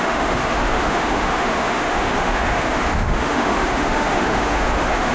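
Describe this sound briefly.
Steady rushing background noise, strongest in the low and middle range, with a few soft low thumps scattered through it.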